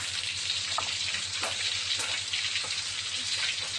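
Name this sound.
frying food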